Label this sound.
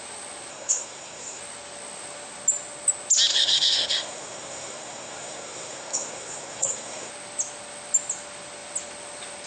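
songbird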